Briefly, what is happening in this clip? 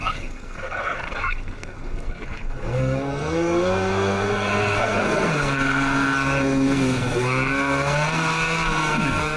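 Water rush and splashing.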